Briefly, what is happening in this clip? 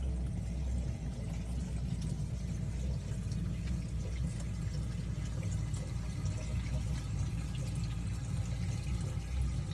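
Water pouring and splashing steadily into a saltwater aquarium's filter area, which is overflowing.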